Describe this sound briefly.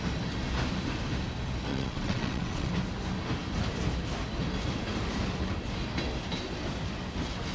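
Freight train cars, empty bulkhead flatcars and covered hoppers, rolling past close by: a steady rumble of the wheels on the rails, with a few sharp clicks.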